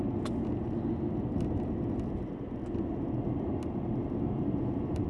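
Road noise of a car driving, heard from inside the cabin: a steady low rumble of tyres and engine, with a few light ticks.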